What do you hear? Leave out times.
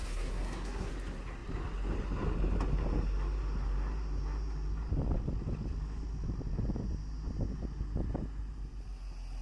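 Diesel engines of loaded Tata tipper trucks running as they drive past on a dirt track. The sound grows louder as a truck approaches and is loudest.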